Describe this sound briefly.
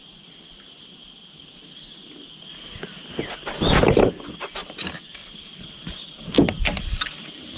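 Insects droning steadily in a high, continuous whine.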